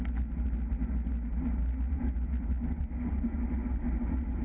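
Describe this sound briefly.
Steady, loud wind rumble buffeting the microphone of a camera riding on a bicycle at race speed.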